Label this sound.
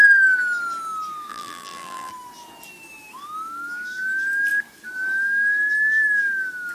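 siren and dog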